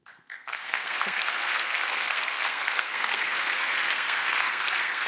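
Audience applauding: it breaks out about half a second in and holds steady.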